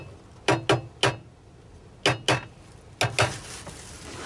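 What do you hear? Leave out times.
A metal spoon clinking several times against the rim of a stainless saucepan of simmering keto syrup: a series of short, sharp clicks in pairs and threes.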